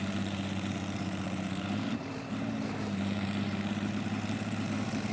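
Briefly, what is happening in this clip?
Antique farm tractor engine running hard and steady while pulling a weight-transfer sled.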